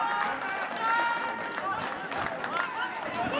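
Several voices calling and shouting at once across an outdoor football pitch, overlapping so that no words stand out, with a few sharp knocks among them.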